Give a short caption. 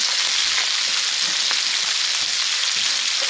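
Fish frying in a skillet on a gas stove.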